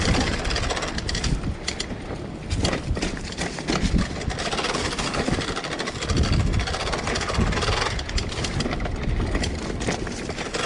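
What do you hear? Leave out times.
Mountain bike riding fast down a dirt singletrack: tyres rolling over dirt and dry leaves, and the bike rattling and knocking over bumps many times, over a steady low rumble of wind on the microphone.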